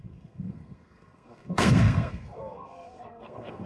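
A single loud black-powder gun shot a little under two seconds in, dying away in a short rumble, followed by excited voices.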